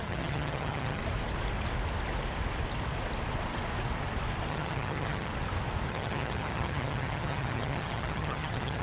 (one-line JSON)
{"title": "Trumbull, CT, USA - Sounds of a Bird Feeder, CT", "date": "2013-12-26 18:30:00", "description": "Crocus Lane, Avon, Connecticut\nSounds of a Bird Feeder. Mainly red cardinals.\nby Carlo Patrão", "latitude": "41.28", "longitude": "-73.24", "altitude": "139", "timezone": "America/New_York"}